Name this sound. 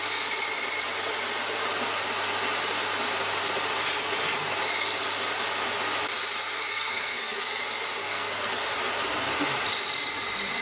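wood lathe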